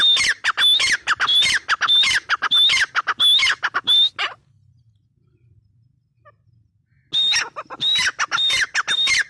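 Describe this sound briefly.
Female grey francolin calling.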